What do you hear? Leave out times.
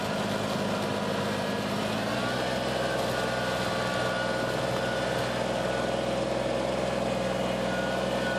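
Kubota BX25 compact tractor's three-cylinder diesel engine running steadily while plowing snow.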